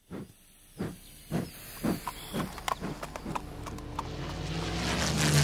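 Rhythmic puffing strokes, each with a hiss, coming faster and faster and merging into a steady drone that grows louder and rises in pitch.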